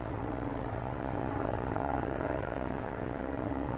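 Bell 412EP helicopter lifting off into a low hover: the steady beat of its four-blade main rotor over the hum of its twin turboshaft engines at take-off power, growing slightly louder toward the end.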